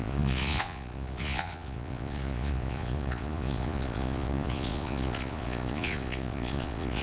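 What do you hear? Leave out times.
Siberian husky crunching and chewing a piece of green apple, with irregular crisp bites and crunches spread through, over a steady low hum.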